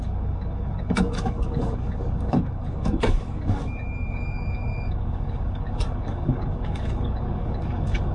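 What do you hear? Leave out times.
Semi-truck running at highway speed, heard from inside the cab as a steady low engine and road rumble. It is broken by irregular sharp clicks and knocks in the cab.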